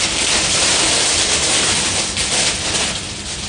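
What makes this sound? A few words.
clothing rustle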